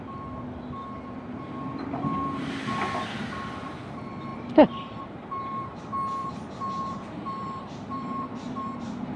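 Garbage truck backing up: its reversing alarm beeps steadily, about two beeps a second, over the low running of the truck's engine. A burst of air-brake hiss comes about two seconds in, and a short sharp squeal falling in pitch, the loudest sound, about four seconds in.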